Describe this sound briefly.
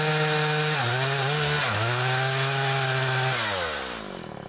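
Two-stroke chainsaw running at high revs while cutting into the trunk of a large tree, its pitch sagging and recovering over and over as the chain loads in the wood.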